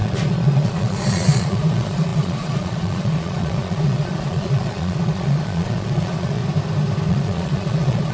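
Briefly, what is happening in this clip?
Gas-fired glory hole (reheating furnace) of a glass studio, its burner and blower running with a steady low rumble while a gather on a blowpipe is heated in its port.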